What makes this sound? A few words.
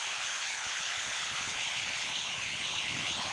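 pressure washer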